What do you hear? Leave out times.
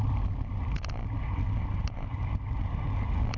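Steady wind rumble on the microphone of a camera riding on a racing bicycle at speed in a pack, with tyre and road noise and scattered sharp clicks and knocks from the bike.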